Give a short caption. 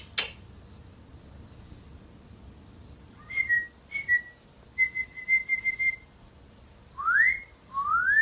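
Young African grey parrot whistling.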